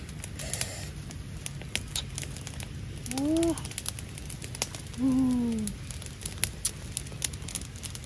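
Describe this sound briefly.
Small wood campfire crackling, with irregular sharp snaps throughout.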